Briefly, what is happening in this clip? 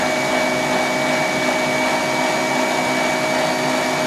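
Electric stand mixer running with its whisk beating cake batter.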